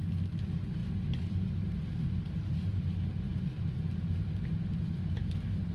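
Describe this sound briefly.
A steady low rumble runs throughout. Over it come a few light knocks and scrapes of a wooden spoon in a non-stick wok as fried rice is stirred.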